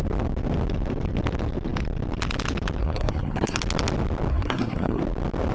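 Heavy wind buffeting on the microphone over a continuous low rumble, with two short bursts of rapid cracks, about two and a half and three and a half seconds in.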